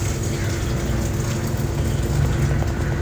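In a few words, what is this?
pouring water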